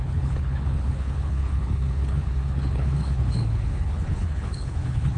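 Vehicle engine running with a steady low drone, heard from on board while moving slowly.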